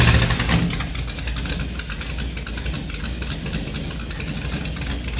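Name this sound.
race car engine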